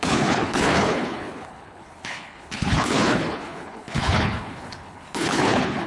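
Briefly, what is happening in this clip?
Aerial firework shells bursting one after another.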